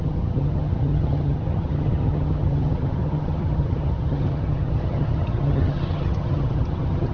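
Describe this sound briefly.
Steady low road rumble of a moving car heard from inside the cabin, tyre and engine noise at highway speed.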